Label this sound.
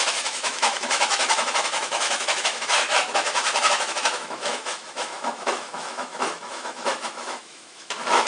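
pencil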